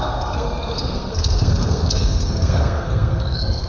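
Basketball play on a wooden gym floor: sneakers squeaking in many short high chirps and the ball bouncing, with a sharp knock about one and a half seconds in.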